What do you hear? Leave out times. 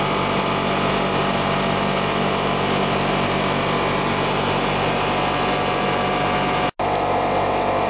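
Blown film extrusion line running: a steady mechanical drone with several constant tones from its motors and drives.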